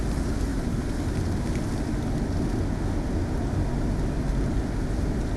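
Steady low rumble of wind buffeting the microphone, with a soft knock just after the start.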